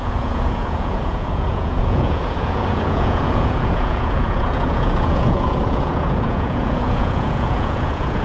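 Semi-truck diesel engine idling with a steady low rumble.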